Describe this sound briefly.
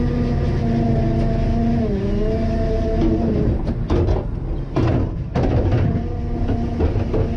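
Fishing boat's engine running at a steady drone, its pitch rising and falling slightly.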